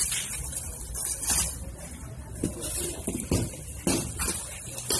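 Cardboard boxes and packaged goods being handled: rustling with a few knocks, the sharpest two about three and a half and four seconds in, over a steady low hum.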